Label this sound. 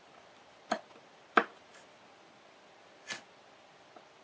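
tweezers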